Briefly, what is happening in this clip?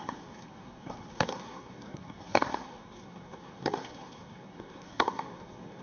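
Tennis rally.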